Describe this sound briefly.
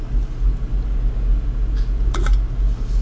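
A steady low electrical hum.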